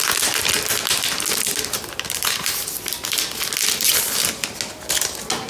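Foil wrapper of a Donruss Optic baseball card pack crinkling and crackling as it is opened by hand. The crackling is busiest in the first four seconds and dies away shortly before the end.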